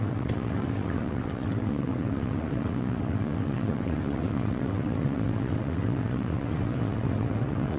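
The car ferry Kyokuyo Maru's diesel engines droning steadily as it manoeuvres, heard across the water as a low, even hum that does not change in pitch.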